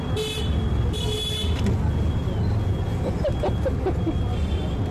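Two horn toots over a steady traffic rumble, a short one about half a second in and a longer one about a second in.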